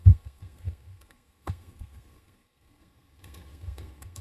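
Computer mouse and keyboard clicks. A few separate clicks come first, the one just after the start the loudest, then a quicker run of soft clicks near the end.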